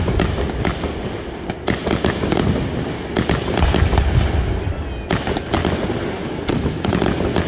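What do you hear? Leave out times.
Aerial fireworks display.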